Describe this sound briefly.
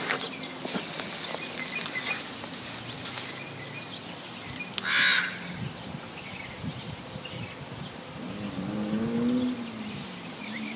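Goats in a quiet pen.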